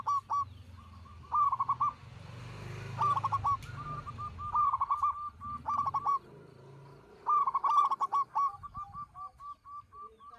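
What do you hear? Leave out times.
Zebra doves (perkutut) cooing.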